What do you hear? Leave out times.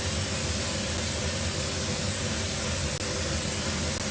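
Compressed-air spray gun spraying white enamel onto a steel sign plate: a loud, steady hiss with a low hum underneath.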